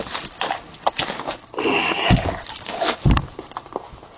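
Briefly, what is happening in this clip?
Hands handling and unboxing a Panini Flawless card case: irregular scraping and rustling of the box against the outer carton and table.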